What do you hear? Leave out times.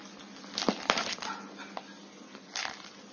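Short, irregular scratchy rustles and crinkles of a cat wrestling and kicking at a fur toy mouse on a woven fabric sofa cover.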